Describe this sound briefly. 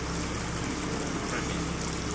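A boat's motor running steadily at low revs alongside water noise.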